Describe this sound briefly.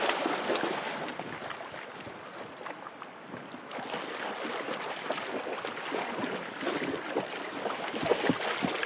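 A dog splashing through a shallow river, over the rush of the water, with irregular splashes.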